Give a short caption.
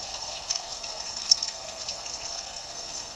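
Water running steadily in a backyard pond, a continuous hiss.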